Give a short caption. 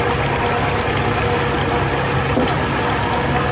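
Twin outboard motors running steadily at low speed, pushing the boat slowly through calm water.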